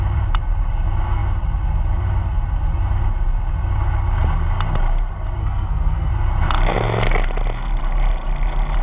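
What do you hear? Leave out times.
Chrysler VG Valiant's engine heard from inside the cabin.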